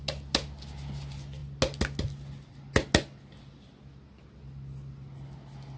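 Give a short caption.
A clear ornament globe being shaken and tapped over a plastic tub to knock out the loose glitter.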